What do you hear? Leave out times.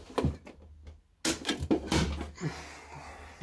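Handling sounds at a home electrical panel: a few knocks.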